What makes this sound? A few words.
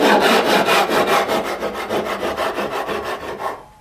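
hand saw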